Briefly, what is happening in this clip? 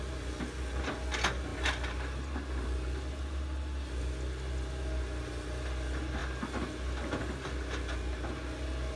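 Komatsu hydraulic excavator's diesel engine running steadily while it digs, with scattered clanks and knocks from the bucket and boom.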